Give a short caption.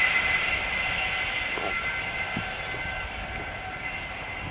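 A passing train receding, its noise fading steadily away, with high steady ringing tones dying out with it.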